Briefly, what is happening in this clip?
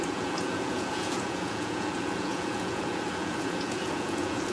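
Sliced onions and garlic sizzling steadily in an oiled frying pan over a constant hum.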